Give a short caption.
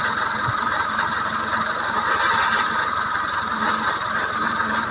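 Backhoe loader's diesel engine idling steadily, with an even high hiss over it.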